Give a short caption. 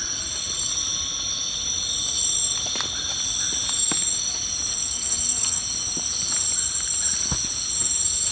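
Chorus of rainforest night insects: several steady high-pitched trills layered together.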